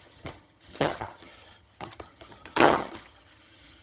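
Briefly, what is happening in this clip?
A stiff cardboard presentation box being handled on a workbench: a few dull knocks and thumps.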